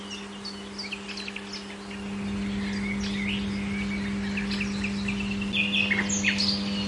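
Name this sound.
bird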